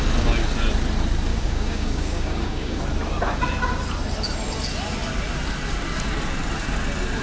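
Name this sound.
street crowd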